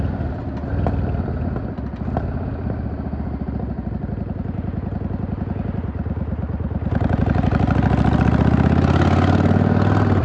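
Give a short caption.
Yamaha V-Star 650 bobber's V-twin engine running during city riding.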